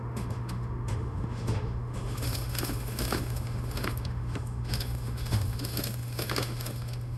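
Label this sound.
kitten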